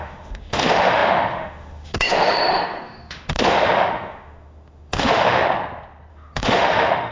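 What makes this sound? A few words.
pistol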